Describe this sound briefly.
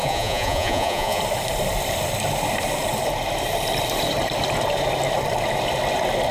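Steady underwater ambient noise as picked up by a submerged camera: an even muffled rushing of water with a low rumble and faint scattered ticks.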